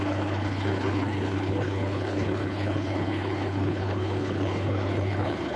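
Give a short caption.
Yamaha Serow 250 single-cylinder engine running steadily under way, mixed with wind noise from riding.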